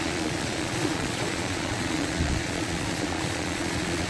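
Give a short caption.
Steady rush of flowing water.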